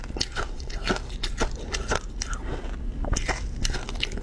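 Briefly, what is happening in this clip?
Frozen ice chunks being bitten and chewed close to the microphone: dense, irregular crunching and cracking of ice between the teeth.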